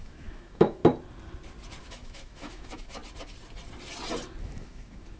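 Paintbrush rubbing thin paint onto heavy Arches oil paper in a series of short strokes, with two sharper taps about half a second in.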